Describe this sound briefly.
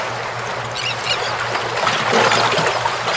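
Steady hiss of fast-flowing floodwater and heavy rain.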